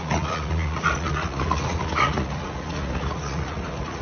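Two dogs, a dachshund puppy and a beagle, play-fighting, with several short high whining yips in the first couple of seconds.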